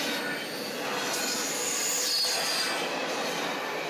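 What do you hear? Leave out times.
Double-stack intermodal train's container well cars rolling past close by: a steady loud rumble of wheels on rail, with short high-pitched wheel squeals coming and going.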